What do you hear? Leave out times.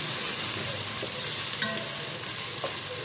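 Sliced onions and ground garlic-ginger paste sizzling in hot oil in an aluminium pressure cooker, stirred with a wooden spatula that clicks against the pot now and then.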